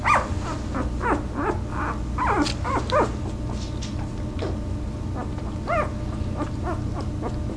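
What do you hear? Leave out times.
Newborn Podengo puppies whimpering and squeaking: a string of short, high cries, many sliding down in pitch, in two clusters with a brief lull between.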